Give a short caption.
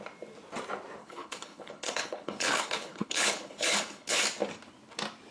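A quarter-inch socket driver on an extension turning out refrigerator dispenser mounting screws.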